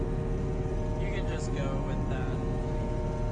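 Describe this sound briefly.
John Deere 5830 self-propelled forage harvester running steadily while chopping corn, heard from inside its cab.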